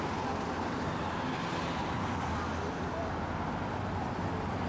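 Steady road traffic on a city boulevard: car engines running and tyre noise, with a low engine hum underneath.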